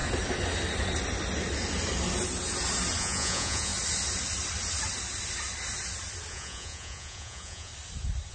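Freight train rolling past: a steady low rumble of wheels on rail with a hiss over it, fading over the last couple of seconds.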